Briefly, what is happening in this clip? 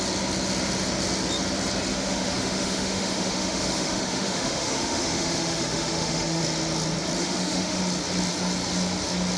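Euclid TC-12 crawler dozer's twin Detroit Diesel 6-71 two-stroke engines running hard as it pushes dirt.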